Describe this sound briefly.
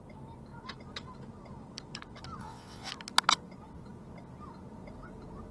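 A car driving slowly, heard from inside the cabin: a steady low rumble of engine and tyres.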